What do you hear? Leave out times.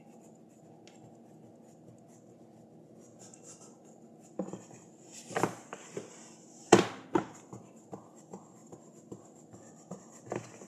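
Hands pressing and spreading pizza dough on a floured countertop: quick, repeated rubbing and patting strokes with a few sharper taps.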